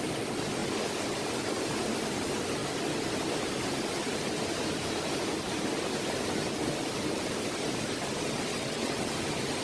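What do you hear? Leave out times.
A waterfall running full after recent rain: a steady, unbroken rush of pouring water, like thunder.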